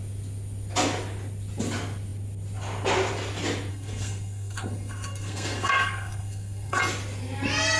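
Metal parts of a Suzuki 15 hp outboard's gearbox clinking and knocking as new bearings and gears are fitted into the lower-unit housing by hand: a few scattered clicks, the sharpest with a short metallic ring about five and a half seconds in. Near the end a short pitched cry sounds over it.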